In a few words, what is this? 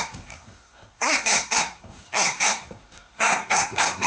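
squeaky toy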